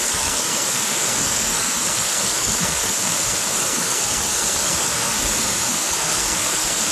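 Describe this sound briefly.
Water of a small waterfall and the rocky stream below it rushing and splashing over stones, a steady hiss.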